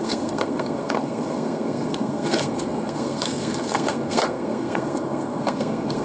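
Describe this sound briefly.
Paper instruction leaflets and a cardboard-and-plastic product box being handled: scattered light clicks and rustles.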